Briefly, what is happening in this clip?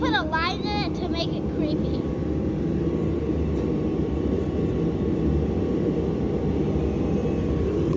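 A steady low drone, with high-pitched voices calling out in short spells several times over it.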